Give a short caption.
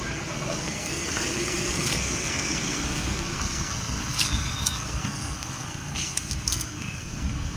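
A knife cutting through pieces of rohu fish.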